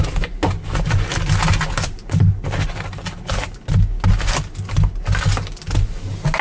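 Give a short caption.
Hands opening and handling trading-card boxes and packs.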